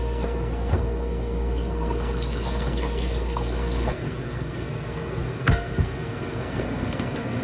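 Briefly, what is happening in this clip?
Water running steadily, like a tap, with a few sharp knocks.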